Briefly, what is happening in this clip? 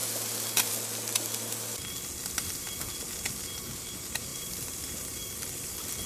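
Food sizzling as it fries: a steady hiss dotted with many small crackles and pops.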